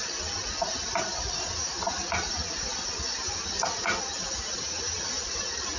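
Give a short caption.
Computer mouse button clicking, six sharp clicks in three close pairs, over a steady hiss.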